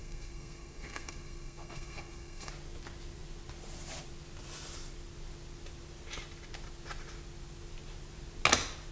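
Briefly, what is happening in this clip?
Sketchbook pages being handled and turned by hand: faint paper rustles and taps.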